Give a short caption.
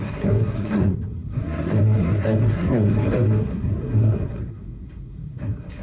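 Outer tie rod end being spun by hand onto the inner tie rod's threads: rubbing and handling sounds with light metal clicks.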